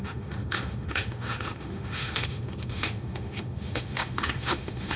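Photocards and album packaging being handled: irregular light clicks, taps and rustles, with sharper snaps about a second in and about three seconds in, over a low steady hum.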